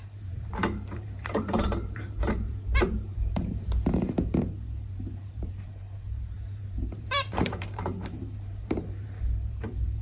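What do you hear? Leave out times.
Zebra finches calling.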